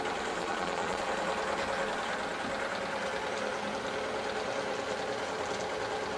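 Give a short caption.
Wilesco D22 model steam engine running steadily, turning belt-driven line shafts and pulleys with a continuous mechanical running sound.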